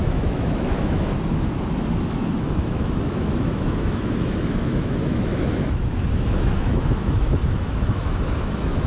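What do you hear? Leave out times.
Ocean surf breaking and washing up the beach, with wind buffeting the microphone as a heavy low rumble.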